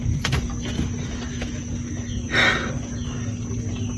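Insects buzzing steadily in the background, with a few faint clicks and one brief soft noise about two and a half seconds in.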